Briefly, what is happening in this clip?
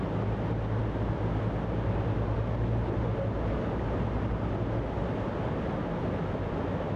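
Fast-flowing river running over rocks and rapids: a loud, steady rush of water.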